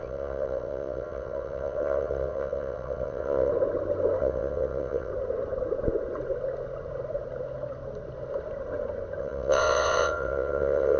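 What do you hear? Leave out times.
Muffled underwater pool noise heard through a submerged camera: a steady dull churning from swimmers' fins kicking in the water, with a low hum.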